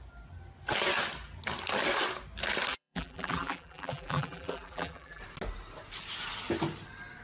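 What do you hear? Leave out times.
Slime being squished by hand in a run of crackles and pops.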